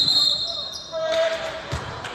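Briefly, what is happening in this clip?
A basketball bouncing on a hardwood gym floor amid voices, echoing in the large hall.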